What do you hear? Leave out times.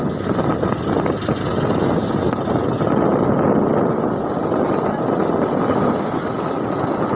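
Wind rushing over the microphone and the running of a motorcycle at road speed.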